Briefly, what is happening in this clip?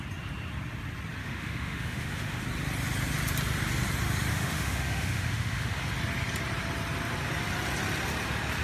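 Steady low rumble of outdoor background noise, fairly constant throughout.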